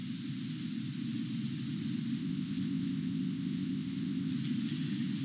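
Steady hiss of background noise, like static, with no other events.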